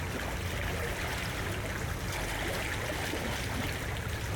Troyes, France - Tributary stream
In Troyes, there's a lot of tributary streams, affluents and canals, nourishing the Seine river. This is here one of the alive stream, joining the Seine river : the Trevois canal.